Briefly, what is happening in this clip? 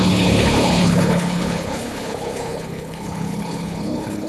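A motor vehicle's engine passing close by.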